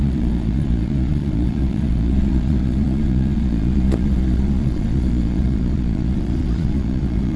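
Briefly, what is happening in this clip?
Cabin noise inside a Southwest Airlines Boeing 737 in flight: a loud, even, low rumble of the jet engines and the air rushing past the fuselage, with a steady hum running through it.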